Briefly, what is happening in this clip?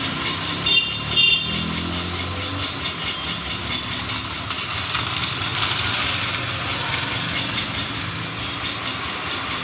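Street traffic of motorbikes and scooters passing close by, their small engines running over a steady road noise.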